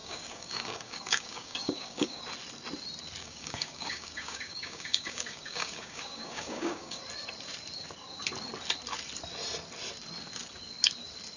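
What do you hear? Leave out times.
Close-miked eating sounds: irregular wet chewing clicks and mouth smacks as rice and meat curry are eaten by hand. A faint steady high-pitched whine runs underneath.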